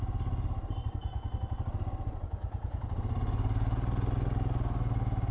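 Royal Enfield Himalayan BS6's 411 cc single-cylinder engine running at low speed under the rider, a steady low rumble. It eases off briefly about halfway through, then pulls again.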